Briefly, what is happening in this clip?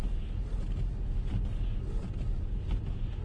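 Steady low rumble of a car driving on a snowy mountain road, its engine and tyre noise heard from inside the cabin.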